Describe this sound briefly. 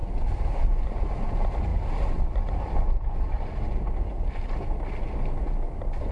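Dacia Duster crawling at walking pace along a rough dirt track, heard from inside the cabin: a steady low rumble of engine and tyres over the ruts.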